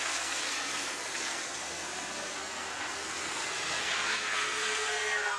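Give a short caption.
Cars running on a race track, their engines faint and changing in pitch over a steady hiss.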